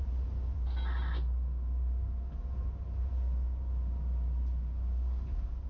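Rescue boat's engines running steadily under way, a loud deep drone heard inside the wheelhouse. A brief higher-pitched sound cuts in about half a second in.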